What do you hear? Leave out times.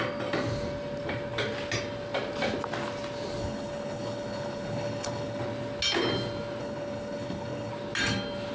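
Metal clinks and knocks of a steel roller drive chain and its sprockets being handled and fitted on a grain dryer's drive: light scattered clicks.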